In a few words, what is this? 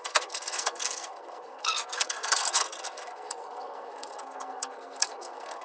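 metal clamping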